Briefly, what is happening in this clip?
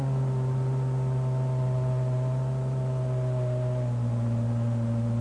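A bear's howl.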